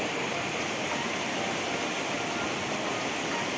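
Rushing mountain river running over rocks and rapids, a steady, even rush of water.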